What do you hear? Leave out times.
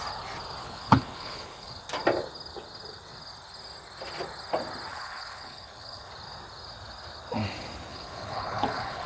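Sheet-metal front fender of a Ford F-150 being handled and set in place on the truck.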